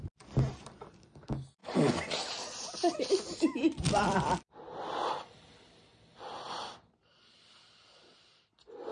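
A person blowing up a balloon with three hard puffs of breath, after a stretch of indistinct talk.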